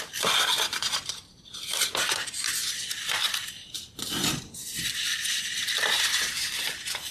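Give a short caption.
A sheet of paper being folded by hand into a paper airplane: crisp rustling and crinkling in irregular bursts as flaps are folded over and creases pressed flat.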